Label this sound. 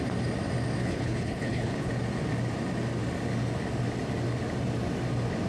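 pressing equipment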